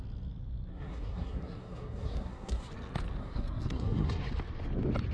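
Low wind rumble on the microphone of a bicycle riding uphill, with scattered sharp clicks and rattles.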